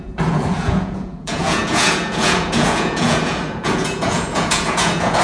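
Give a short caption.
Metal wire cage being cleaned by hand: irregular knocks, scrapes and rattles of the bars, fittings and pull-out bottom grate.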